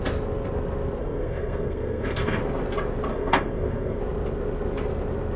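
A handful of light, irregular clicks and ticks over a steady hum, the sound of handling inside an open desktop computer case.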